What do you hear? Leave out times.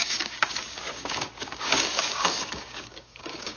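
Cardboard toy box being opened and its packaging handled: a busy string of short taps, clicks and rustles.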